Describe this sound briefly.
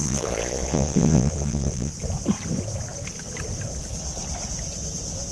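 Wooden paddle strokes in the water beside a small wooden outrigger canoe.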